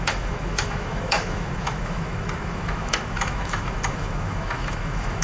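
A screwdriver working a screw on a metal bracket inside an opened Canon iR copier: about a dozen short, sharp clicks at irregular intervals, one louder click about a second in.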